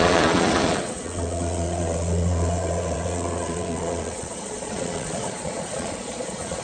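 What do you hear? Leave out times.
Conventional milling machine running, its milling cutter cutting steel plate, over a steady low machine hum.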